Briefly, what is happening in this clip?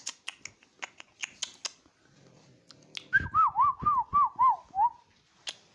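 Little owl calling.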